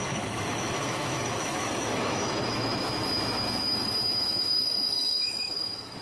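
JR Shikoku diesel railcar passing close by: engine and wheels running over the rails with a steady high-pitched wheel squeal, the noise dropping away about six seconds in as the train goes past.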